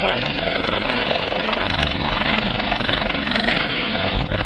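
Eurocopter AS365N3 Dauphin helicopter hovering and lifting off close by: a loud, steady beat of the main rotor over the running turbine engines.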